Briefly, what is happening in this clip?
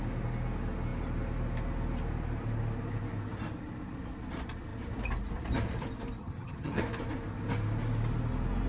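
JCB 4CX backhoe loader's diesel engine working under load while loading a truck, its revs rising and falling as the loader bucket is worked. A few sharp knocks and clanks come through over the engine.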